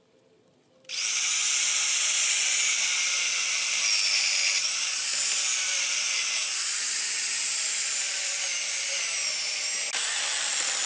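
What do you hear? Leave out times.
Chainsaw cutting through a large ebony log.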